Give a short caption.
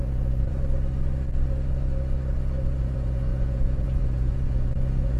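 Honda CB1100EX's air-cooled inline-four engine running steadily while cruising, its note holding an even pitch with no revving up or down.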